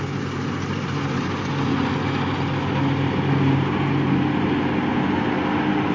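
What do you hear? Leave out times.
Sampo Rosenlew SR2065 combine harvester working in the crop: a steady engine hum under the rush of the cutting and threshing.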